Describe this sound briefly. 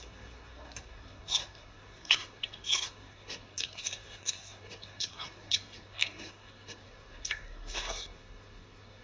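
Close-up chewing of food, with irregular wet mouth clicks and smacks, over a steady low hum.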